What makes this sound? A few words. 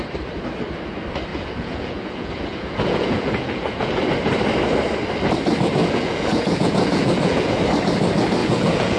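train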